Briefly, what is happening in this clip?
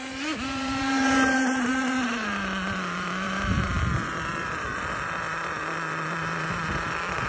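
Small two-stroke nitro glow engine of a Kyosho 1/10-scale on-road RC car running on a test drive after its seized engine was serviced.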